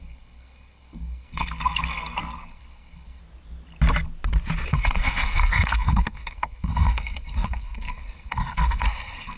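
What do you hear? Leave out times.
A spinning reel winding in a hooked fish, with scattered sharp clicks and knocks on the kayak.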